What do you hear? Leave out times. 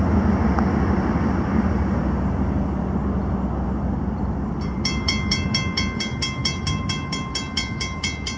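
A car passes.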